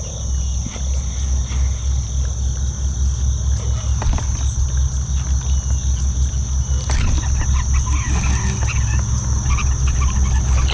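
Steady high-pitched insect chorus from the riverbank over a low, fluttering rumble, starting after about a second of silence. Near the end, a hooked smallmouth bass splashes at the surface.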